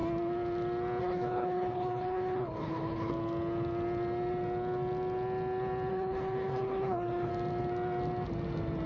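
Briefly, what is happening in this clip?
Triumph 675's inline-three engine running hard at track speed.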